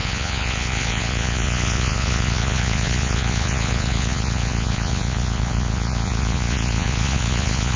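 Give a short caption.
Small motor vehicle's engine running steadily while its wheels throw up spray driving through shallow floodwater over a road.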